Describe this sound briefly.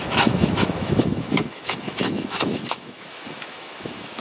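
A machete blade shaving down a stick of wood to make a feather stick.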